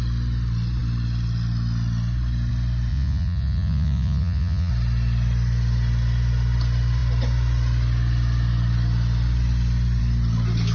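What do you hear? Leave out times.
JCB 8008 micro excavator's small diesel engine running under hydraulic load as the machine tracks and swings its arm, its note shifting in steps as the controls are worked.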